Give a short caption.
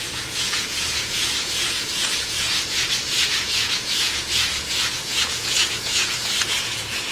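Fine 2000-grit sandpaper rubbed by hand in quick back-and-forth strokes over the 2K clear coat of a bicycle frame tube: wet sanding to smooth out orange peel.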